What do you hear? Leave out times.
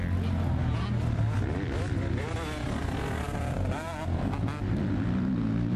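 Motocross sidecar outfit's engine revving hard and easing off again and again as it is ridden round a dirt track, the pitch rising and falling with throttle and gear changes.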